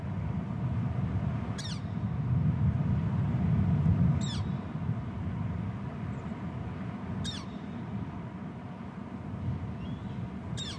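Juvenile bald eagle calling four times, each a short, high, falling whistle, a few seconds apart, over a steady low rumble.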